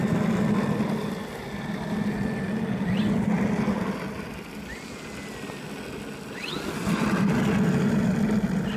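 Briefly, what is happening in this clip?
Electric motor and propeller of a Seagull Super Decathlon RC model plane running as it taxis on the ground, the throttle rising and easing off by turns.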